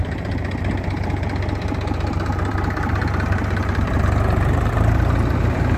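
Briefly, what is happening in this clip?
Diesel tractor engines running under load as a Swaraj 735 FE drives a tractor-mounted soil loader that is digging and conveying earth, with a Massey Ferguson tractor running alongside.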